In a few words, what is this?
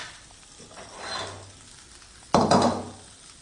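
ladle stirring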